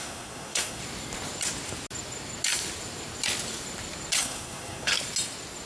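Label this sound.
hand tool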